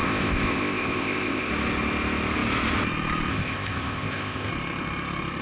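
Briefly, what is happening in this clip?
Suzuki DR200 single-cylinder four-stroke engine running as the dual-sport bike rides a rough dirt track, its pitch rising and falling with the throttle.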